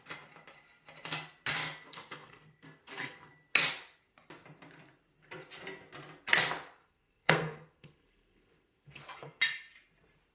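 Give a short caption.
Tin snips cutting thin brass sheet.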